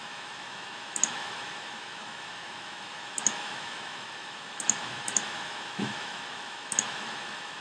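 Computer clicks: about eight sharp clicks, some in quick pairs, a second or so apart, made while selecting menu options. Under them runs a steady hiss with a faint hum.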